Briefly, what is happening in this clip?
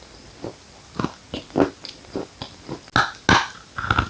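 Close-miked biting and chewing of hard white edible chalk of the 'Giant' variety: a run of sharp crunches as pieces snap off under the teeth, with quieter chewing between.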